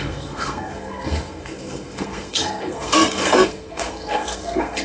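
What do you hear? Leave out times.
Fingers mixing and scooping rice and curry on a metal plate: scattered clinks and scrapes against the metal.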